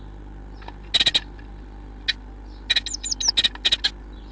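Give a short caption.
A blue tit moving about inside a wooden nest box, making short, sharp sounds at irregular intervals, some of them high chirps. A steady low electrical hum runs underneath.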